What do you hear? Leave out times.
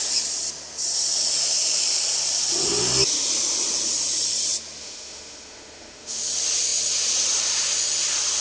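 Gravity-feed airbrush spraying paint in long, steady hissing bursts.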